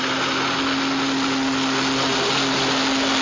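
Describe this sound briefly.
Toyota Land Cruiser 80 Series engine and exhaust revving hard.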